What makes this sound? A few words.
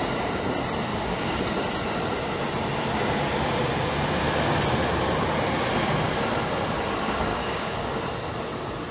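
train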